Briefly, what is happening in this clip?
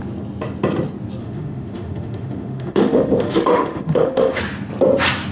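Carpenter's hammer striking timber, knocking interlocking wooden joint pieces together: a few single knocks.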